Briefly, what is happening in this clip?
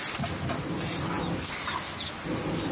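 Chickens clucking in the background, over soft slicing and clicking as leafy greens are cut against a hand-held blade.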